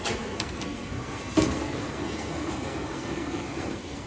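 Self-service bag drop conveyor belt starting with a sharp thump about one and a half seconds in, then running with a steady hum as it carries a suitcase away.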